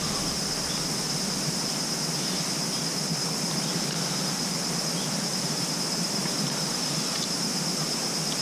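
Steady, high-pitched drone of an insect chorus, with a few faint ticks over it.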